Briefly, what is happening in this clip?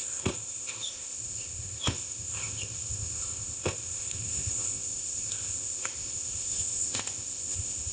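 Hoe blade chopping into grassy soil to dig a planting hole: irregular sharp strikes, about eight in all.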